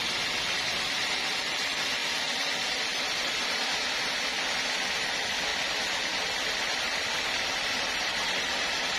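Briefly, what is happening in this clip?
Band sawmill running, its blade cutting through a long log: a steady mechanical drone with a high whine from the blade.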